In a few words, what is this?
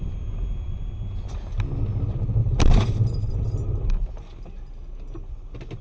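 car crash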